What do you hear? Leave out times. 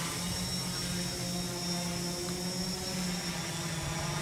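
XAircraft X650 quadcopter's four brushless electric motors and propellers buzzing steadily in flight. The pitch steps up and down a couple of times as the motor speeds change.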